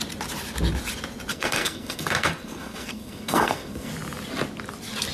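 Paper pages of a hardback picture book being turned and smoothed flat by hand: several short, soft rustles and swishes of paper.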